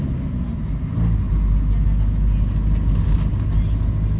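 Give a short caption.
Vehicle engine and road noise heard from inside the cabin while riding.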